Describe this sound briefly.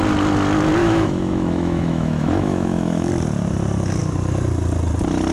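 Dirt bike engine running under load on a trail, its pitch repeatedly rising and falling as the throttle is opened and closed.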